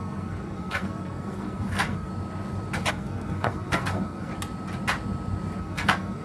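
Electrolux front-loading washing machine turning its drum during a cotton wash: a steady motor hum with a thin high whine. Irregular sharp clicks and knocks come from the wet laundry tumbling in the drum.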